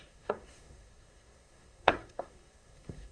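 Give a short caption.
Hand screwdriver turning the clamp screws of a roof-rack cross bar: scattered light clicks and scrapes, irregular, about a dozen over the stretch.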